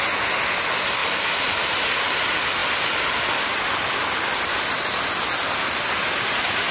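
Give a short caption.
Waterfall in full spate.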